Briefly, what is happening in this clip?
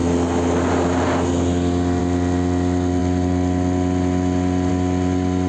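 Small boat motor running at a steady speed.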